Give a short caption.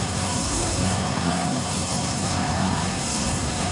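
Engine-driven brush cutter running steadily while cutting grass.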